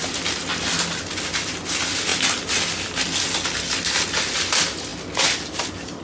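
Bubble wrap and a plastic sleeve rustling and crinkling as a parcel is unwrapped by hand, with a sharper crackle about five seconds in.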